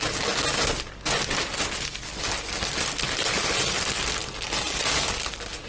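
Thin plastic bag crinkling and rustling in irregular bursts, with a few louder crinkles, as a plastic model kit sprue is worked out of its bag.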